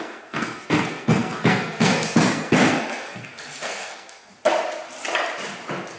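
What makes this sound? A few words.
taping knife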